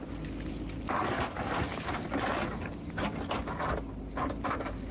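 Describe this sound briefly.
JCB backhoe loader's diesel engine running under load while its steel bucket scrapes and breaks into a rocky bank. Rocks and soil fall and knock against each other in frequent, irregular clatters.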